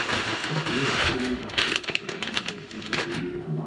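Crinkling and rustling of a plastic mailer bag and paper being handled and rummaged through, a dense run of quick crackles.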